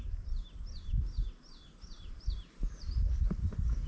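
A run of high-pitched chirping calls, each note falling in pitch, about three a second, with a few more chirps near the end. Low rumbling thumps sound underneath.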